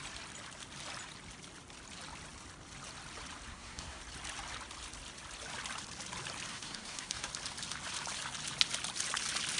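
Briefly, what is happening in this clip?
Shallow water splashing as a large dog runs through the shallows.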